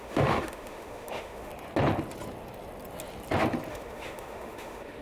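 Three sharp knocks about a second and a half apart, each with a brief rattle trailing after it.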